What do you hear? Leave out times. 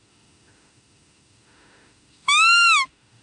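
Six high, clear piping calls of the roe deer 'fiep' type, the contact call used to draw a rutting buck. Each one rises and falls in pitch.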